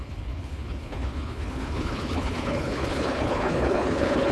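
NS double-deck electric passenger train approaching and passing close by, its wheels rolling on the rails in a rushing noise that swells steadily louder. Wind rumbles on the microphone.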